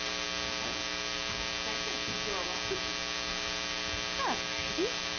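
Steady electrical mains hum in the room's sound system, with a few faint, distant voice-like sounds about halfway through and near the end.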